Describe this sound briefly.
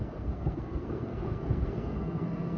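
NJ Transit Bombardier bilevel commuter train pulling away.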